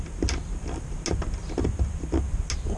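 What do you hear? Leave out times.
Hand screwdriver turning a screw in a wooden window sash fitting: a run of small irregular clicks and creaks as the screw is worked. After a short break, two louder scraping knocks close together.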